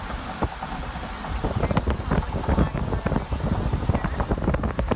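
Wind buffeting the microphone in a moving car, over a low road rumble, with irregular crackling gusts that thicken from about one and a half seconds in.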